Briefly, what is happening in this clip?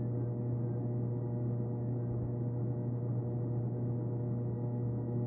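A steady, unchanging drone of several held tones, strongest at a low pitch, with no change in level.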